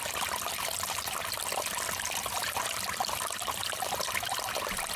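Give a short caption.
Steady trickling, splashing water: a continuous rush dense with fine drop sounds, even throughout.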